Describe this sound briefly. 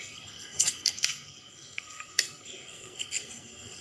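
Kitchen knife peeling and cutting taro stolons (kochur loti), with irregular sharp clicks and taps of the blade and of cut pieces set into a ceramic plate.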